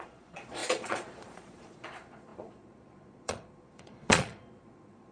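A door being opened and shut. There are a few soft knocks and rustles, then a sharp click about three seconds in, and the loudest knock about a second later.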